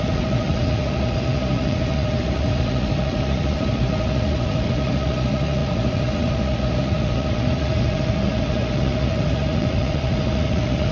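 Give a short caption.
Turbine helicopter in cruise flight, heard from inside the cabin: a steady rumble of engine and rotor with a constant whine over it.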